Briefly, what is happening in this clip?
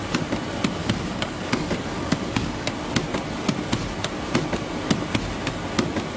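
Parcel-sorting conveyor running.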